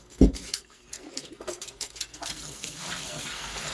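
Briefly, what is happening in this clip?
Water sloshing in a stainless steel milk bucket.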